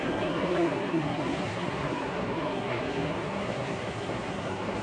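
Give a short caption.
Case Axial Flow 9230 combine running while harvesting, heard inside the cab: a steady machinery drone with a constant whine.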